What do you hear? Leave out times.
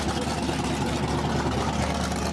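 Car engine idling loudly, a steady low exhaust rumble as the car creeps slowly by.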